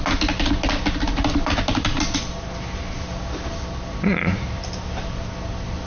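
Fast typing on a computer keyboard: a quick run of keystrokes lasting about two and a half seconds, while a search query is typed. A brief voice-like sound follows a couple of seconds later.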